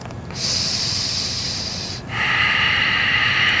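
A person breathing audibly on a close microphone: a long, high hissing breath starting about half a second in, then a lower, slightly louder breath from just past two seconds in.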